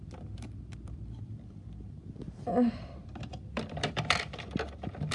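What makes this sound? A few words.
plastic toys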